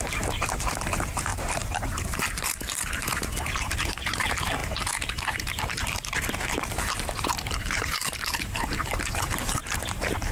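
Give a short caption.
Dog chewing a fish.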